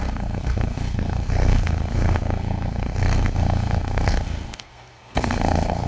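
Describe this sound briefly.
Domestic cat purring loudly and steadily, close to the microphone, with a few short breaks.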